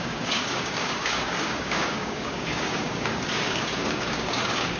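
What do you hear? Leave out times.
Steady rush of running, aerated water in live-fish holding tanks, with scattered knocks and splashes from plastic fish baskets being handled.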